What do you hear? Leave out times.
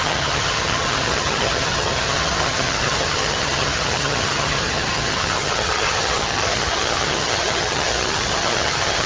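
Waterfall water falling and rushing steadily, an even hiss with no breaks.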